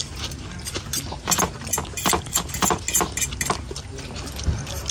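Tableware clinking: a run of sharp metallic clinks of spoons and forks against plates and bowls, thickest in the middle, over a low steady hum.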